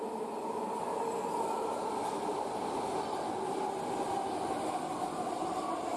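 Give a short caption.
BART legacy-fleet electric train running into a station platform: steady wheel-on-rail rumble under a whine that falls slowly in pitch as the train slows.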